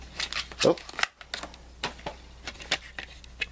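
Handling of a plastic DVD case and its paper guide insert: scattered light clicks and rustles as the booklet is taken out, with a short exclamation of 'oh' about a second in.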